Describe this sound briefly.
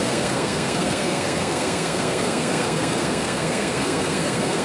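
1925 Gardner 4T5 four-cylinder oil engine running steadily at an even speed, loud and unchanging.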